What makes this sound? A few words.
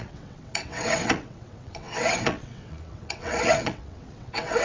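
hand file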